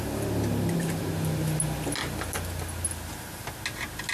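Small metallic clicks and rattles of a screwdriver and screws working on a laptop's chassis, with a couple of sharp ticks about two seconds in and a cluster of clicks near the end. Under them is a low hum that dies away after about three seconds.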